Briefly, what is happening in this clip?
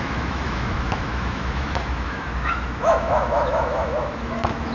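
Basketball bouncing on a hard outdoor court, a few sharp slaps.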